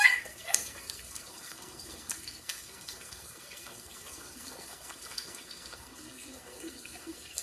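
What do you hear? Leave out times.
Rainwater trickling steadily from a downspout onto a wet driveway.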